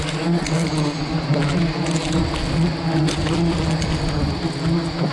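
Swarm of honeybees buzzing around a wild hive: a steady drone with a few faint clicks.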